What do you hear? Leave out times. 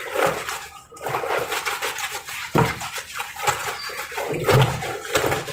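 Water sloshing and a wet blanket squelching in a plastic drum as it is plunged and pulled up by hand, in repeated irregular strokes.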